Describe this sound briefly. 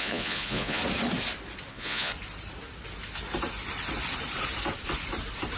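Dry garlic stalks and papery bulb skins rustling and crackling in faint, irregular clicks as bunches of cured garlic are handled and hung up.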